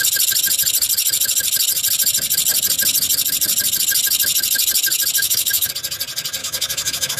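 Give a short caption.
Flat hand file rasping back and forth across the steel bevel of an axe head clamped in a vise, filing it down to bare metal.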